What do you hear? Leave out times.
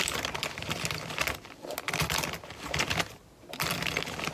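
Plastic markers and highlighters handled close to the microphone.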